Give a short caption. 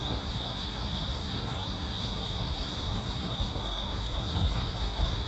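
Crickets chirring in a steady, continuous high-pitched chorus, fairly faint.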